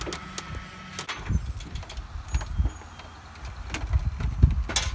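Scattered knocks and clicks of a printer's plastic parts being handled and pulled apart, over a low rumble.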